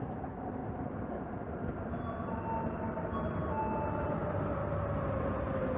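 Rubber-tyred Sapporo subway train approaching the station in its tunnel: a rumble that grows steadily louder, with a whine that slowly falls in pitch as the train slows.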